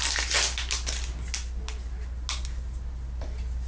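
Trading-card pack wrapper crinkling and crackling as it is handled and opened. The crinkling is dense at first, then thins to a few separate sharp crackles.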